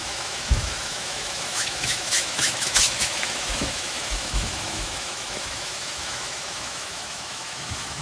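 Ground turkey with freshly added onion and garlic sizzling in a skillet on medium heat: a steady frying hiss. A low thump comes just under a second in, and a quick run of sharp crackles follows about two to three seconds in.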